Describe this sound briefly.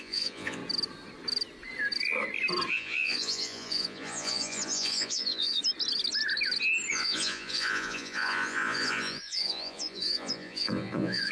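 A cricket chirps steadily in an even high-pitched pulse, with birds chirping at intervals and a few short knocks and clatters of kitchen handling.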